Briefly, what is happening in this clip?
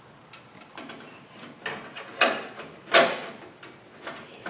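Fan shroud and mounting parts being handled against a car radiator: a series of scrapes, knocks and rattles.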